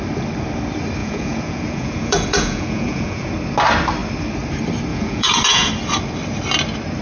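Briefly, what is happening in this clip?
Metal cooking pots and lids clinking and clattering on a gas stove, with a wooden spoon stirring soup in a metal pot. About half a dozen sharp clinks are scattered through.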